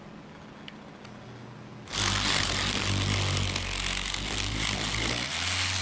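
Small brushed DC motor switched on about two seconds in, spinning a plastic gear train with a steady buzzing whir and a low hum; the hum changes a little near five and a half seconds in.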